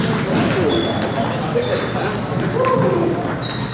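The sound of a busy table tennis hall: a background murmur of many voices, with light knocks and short high pinging tones from play.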